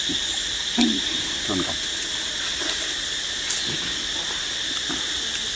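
Steady, high-pitched chorus of insects such as crickets or cicadas in tropical forest. Short, low falling sounds break in about once a second, the loudest about half a second in.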